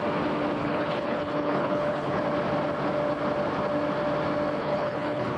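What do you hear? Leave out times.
Motor vehicle driving on a highway: steady engine and road noise.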